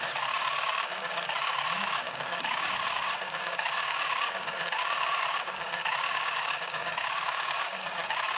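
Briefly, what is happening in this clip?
Sinclair ZX Printer running as it prints onto its aluminium-coated spark paper: a continuous mechanical buzz and rattle that repeats in an even pattern, with the paper feeding out steadily.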